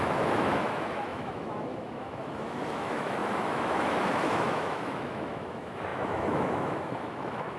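Small waves breaking and washing up a pebble beach, the surf swelling and easing three times, with wind buffeting the microphone.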